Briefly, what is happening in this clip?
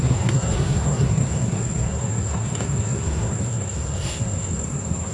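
Steady high-pitched insect drone, a cricket- or cicada-like single tone that holds unbroken, over a low outdoor hum, with a handful of brief soft ticks or rustles scattered through it.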